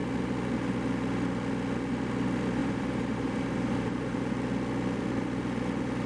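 Yanmar 3TNV84 three-cylinder diesel engine of a John Deere 3225C mower running steadily at a constant speed.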